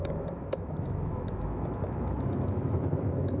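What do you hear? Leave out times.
Road traffic heard from a moving bicycle close behind a tanker truck.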